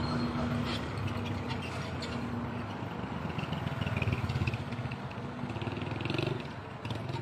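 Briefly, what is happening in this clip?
Street traffic: motor vehicle engines running.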